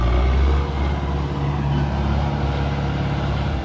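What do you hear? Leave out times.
ACE tractor's diesel engine revving hard under heavy load as it strains to drag a fully loaded double trolley of cement bags through deep mud.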